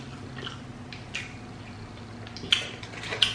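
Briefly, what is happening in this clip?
Food-handling sounds: scattered short, sharp clicks and crinkles as a plastic dressing packet is handled and squeezed over a grilled chicken wrap and the wrap is lifted to be bitten. A low steady hum runs underneath.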